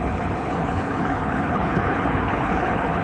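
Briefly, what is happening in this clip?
Steady cabin noise of an airliner in flight.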